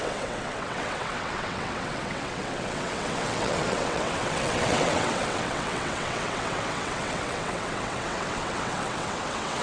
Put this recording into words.
Sound of the waves, Very hot weather, Zoom H6 MS+ Rode NT4